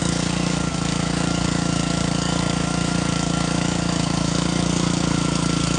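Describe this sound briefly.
A steady engine or motor running with a low hum and a thin, slightly wavering high whine.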